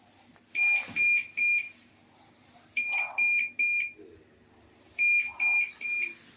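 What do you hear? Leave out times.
Hospital bedside medical equipment alarm beeping.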